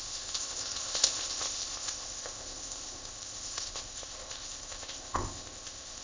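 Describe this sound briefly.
Garfish fillets sizzling steadily in hot oil in a frying pan, done and golden.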